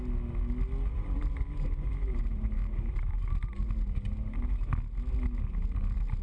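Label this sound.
car engine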